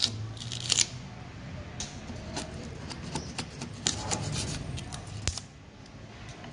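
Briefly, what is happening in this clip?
A steel chisel scraping and peeling bark off a log mounted in a wood lathe: irregular crackling snaps and scrapes as bark chips break away, over a low steady hum.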